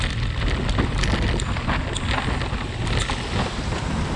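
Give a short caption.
Wind buffeting the microphone on a mountain bike riding fast downhill, over a steady rumble of tyres on dirt, leaves and stones. Frequent sharp clicks and rattles come from the bike over the rough ground.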